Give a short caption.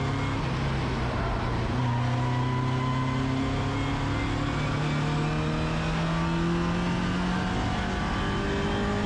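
Race car engine heard from inside the stripped, roll-caged cockpit, running hard under load.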